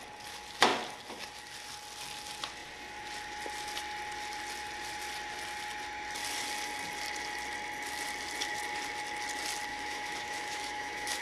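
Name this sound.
gimbap machine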